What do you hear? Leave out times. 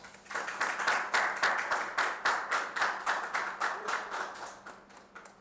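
A small group of people clapping in applause.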